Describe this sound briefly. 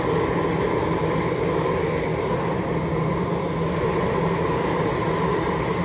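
Gas-fired rotating wire-mesh drum chile roaster running, its burners and turning drum giving a loud, steady rumbling noise as green chiles tumble and roast inside.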